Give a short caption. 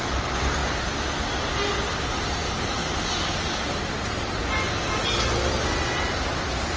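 Busy city road traffic: a steady rumble of many cars and buses on a congested multi-lane road.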